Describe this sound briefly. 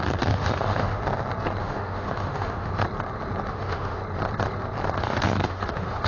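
Riding a bicycle on a city street: steady tyre and road noise with rattles and occasional sharp knocks from bumps.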